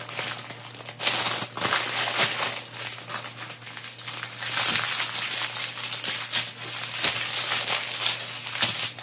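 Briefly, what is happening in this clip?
Crinkling of clear plastic wrap and strips of small plastic bags of diamond-painting drills, handled as they are unwrapped and spread out by hand.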